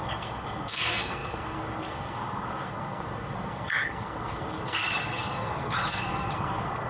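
A few short, sharp clicks and high squeaks from a caged African grey parrot, spaced out with quiet between: one about half a second in, a sharp click about three and a half seconds in, and a small cluster around four and a half to five and a half seconds in.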